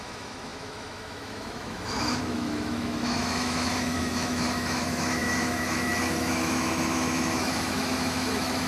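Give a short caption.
Heavy diesel engine of construction machinery idling.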